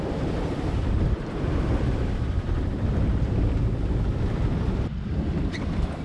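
Strong wind buffeting the microphone over the rush of waves and spray along a sailing yacht's hull, in gusts of 14 to 16 m/s.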